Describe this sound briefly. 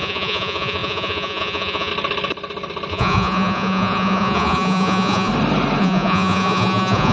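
Swaraj 744 FE tractor's diesel engine running steadily.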